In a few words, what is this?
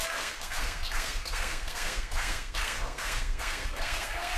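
crowd clapping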